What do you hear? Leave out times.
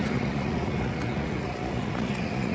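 Steady outdoor traffic noise with a low, even engine hum.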